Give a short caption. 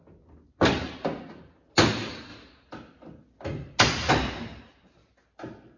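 Sheet-metal car roof panel being knocked and worked loose.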